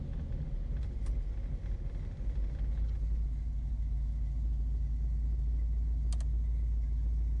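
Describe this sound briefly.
The 1968 Camaro SS's rebuilt 327 small-block V8, breathing through full-length headers and dual exhaust, heard from inside the cabin while the car is driven: a low steady drone for most of the stretch.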